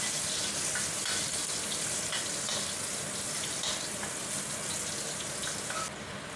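Chopped garlic and chilli sizzling in hot oil in a stainless steel wok, stirred with a metal spatula that clinks and scrapes against the pan several times. The sizzle softens a little near the end.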